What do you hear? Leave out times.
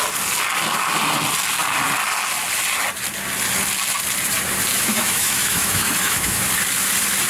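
Fire-hose water jets hissing steadily onto the burning wreck of a tractor and hay baler, with many small crackles as the water hits the hot, smouldering metal and hay.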